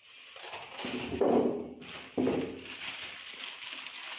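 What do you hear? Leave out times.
Several short, sudden voice-like bursts.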